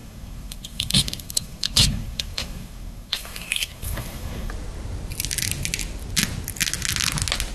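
Velcro hook-and-loop strips on wooden toy fruit and vegetables being pulled apart by hand: short crackling rips in several bursts, the longest run of them a couple of seconds before the end.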